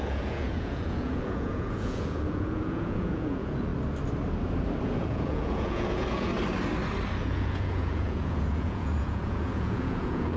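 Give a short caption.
City street traffic: engines of passing vehicles, including heavy ones, making a steady low rumble, with a few brief hisses.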